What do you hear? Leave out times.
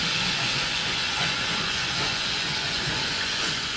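Steam locomotive letting off steam in a steady, continuous hiss.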